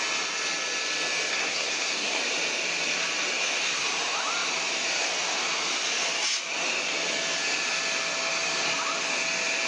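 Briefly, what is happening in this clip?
Kent Vortex 15-litre wet-and-dry vacuum cleaner running steadily, its nozzle held up to a ceiling corner sucking up cobwebs.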